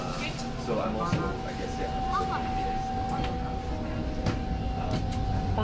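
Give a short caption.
Ride inside an electric city tram.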